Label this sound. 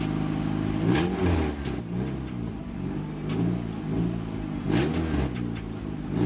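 car engine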